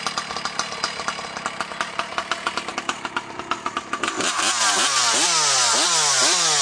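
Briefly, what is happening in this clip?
Jonsered 2171 two-stroke chainsaw fitted with an expansion chamber pipe, idling with an even pulse.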